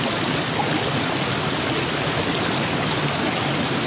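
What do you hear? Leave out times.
The Virgin River flowing: a steady, even rush of running water.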